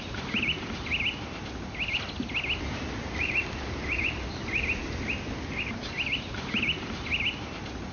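Small songbird calling over and over: a short zigzag chirp about twice a second, in runs with brief pauses.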